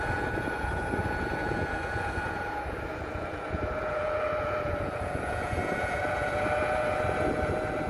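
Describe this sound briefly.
SYL-08 V3 electric mountainboard's motors whining while it is ridden, several pitches together that slowly drop and climb again as the speed changes. Underneath runs a rough, fluttering rumble.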